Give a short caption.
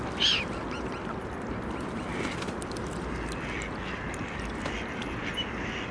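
Mute swans dabbling for oat flakes with their heads underwater: a steady wet sloshing and slurping of disturbed water, with many small splashes and clicks.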